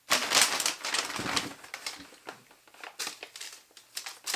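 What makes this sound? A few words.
paper bag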